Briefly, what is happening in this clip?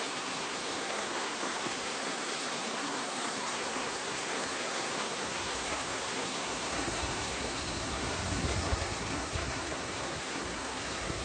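Shallow creek water cascading and splashing over granite slabs and boulders, a steady rushing.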